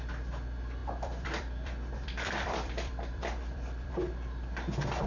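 Kittens moving about a room: scattered light knocks and rustles, with a sharper knock near the end, over a steady low hum.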